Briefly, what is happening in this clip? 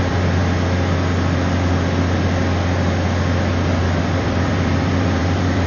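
Engine of a 52 m truck-mounted concrete pump running steadily with a low hum, driving the hydraulics that unfold the boom.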